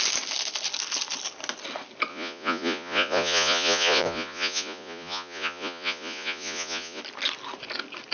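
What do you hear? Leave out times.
Crisp, flaky puff pastry of a chocolate-coated palmier carré crunching as it is bitten and chewed, close to the microphone. There is a steady crackle of small crunches throughout, with about five louder crunching bites spread through.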